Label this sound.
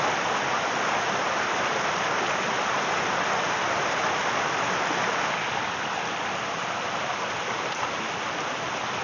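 stream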